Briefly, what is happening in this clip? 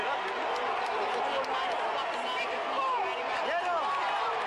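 Large football stadium crowd: many voices talking and shouting at once, loud and steady.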